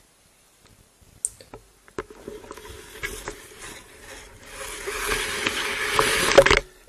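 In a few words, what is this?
water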